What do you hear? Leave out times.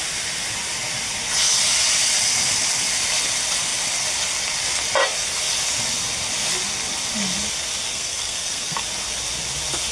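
Raw baby octopus sizzling and hissing on a hot griddle pan.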